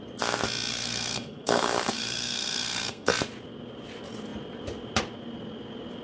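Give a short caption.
TIG welding arc on a cast-aluminium carburetor body, struck and stopped again and again.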